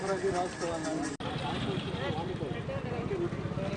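People talking over one another outdoors. About one and a half seconds in, the sound cuts off abruptly for an instant, then voices carry on over a vehicle engine running.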